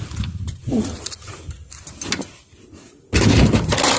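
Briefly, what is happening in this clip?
Irregular knocks, clicks and scraping as a van's removable upholstered rear seat is lifted and shifted into place.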